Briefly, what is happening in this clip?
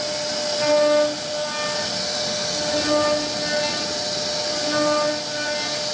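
CNC router spindle cutting into a wooden door panel.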